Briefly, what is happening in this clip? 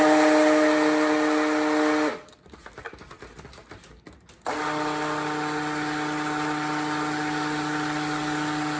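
Immersion stick blender running in a bucket of cold-process soap batter, a steady motor hum.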